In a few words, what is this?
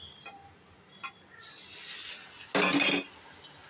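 deep frying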